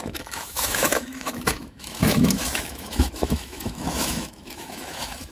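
Backpacks and a clear plastic bag being pushed into a car's boot: plastic crinkling and bag fabric rustling, with several short knocks as bags bump into place.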